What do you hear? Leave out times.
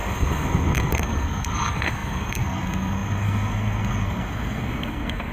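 Riding in traffic on a bicycle: steady tyre and wind rumble broken by several sharp clicks and knocks.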